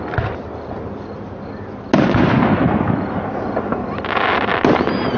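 Aerial firework shells bursting: three sharp booms, a lighter one just after the start, then loud ones about two and four and a half seconds in, each trailing off.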